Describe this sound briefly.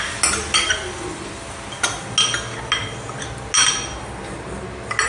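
A steel spoon clinking and tapping against a mixer jar and an iron kadai as ground herbal paste is scraped out into the pan. About nine sharp, irregular clinks.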